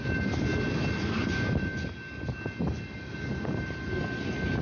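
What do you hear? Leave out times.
Loaded covered hopper cars of a freight train rolling past at a grade crossing, the wheels rumbling and clicking steadily over the rails. A steady high-pitched tone rings over the train noise.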